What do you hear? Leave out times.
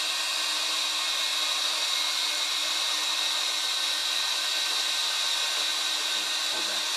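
Heat gun set to high, blowing a steady rush of hot air through a homemade reduced-diameter tube nozzle to desolder a small component from a laptop logic board.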